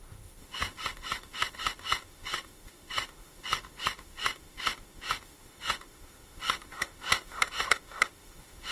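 Airsoft gun firing single shots in quick succession, about three sharp cracks a second with uneven gaps, starting about half a second in and going on for the rest of the stretch.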